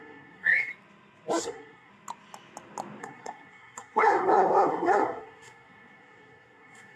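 A dog barking: one bark about one and a half seconds in, then a louder, longer run of barking lasting about a second, around four seconds in. A short rising whistle comes just before the first bark.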